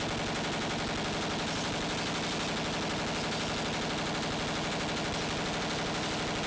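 FN M249 light machine gun, fitted with a Krebs Custom IMS muzzle device, firing one long unbroken full-auto burst of 5.56 mm rounds for about seven seconds, then cutting off near the end. It is very loud, pinned at the top of the recording's level.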